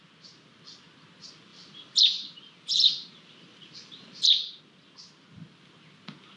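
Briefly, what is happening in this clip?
Bird chirping.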